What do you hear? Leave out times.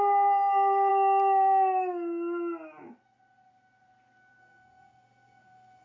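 A collie–Australian shepherd mix dog howling at an air raid siren.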